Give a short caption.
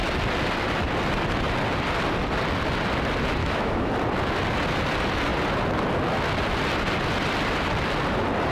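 Loud, steady wind noise on the microphone of a camera riding on a motorcycle at road speed, mixed with the running of the Yamaha XT600E's single-cylinder engine.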